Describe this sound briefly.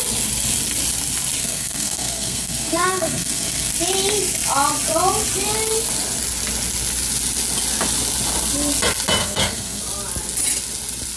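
A steady sizzle of food frying in a pan on a hot stovetop.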